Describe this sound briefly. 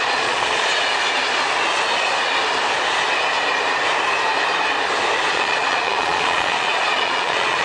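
Téoz Corail passenger coaches rolling past close by at speed: a steady loud rumble and hiss of wheels on rail, with a clickety-clack over the rail joints.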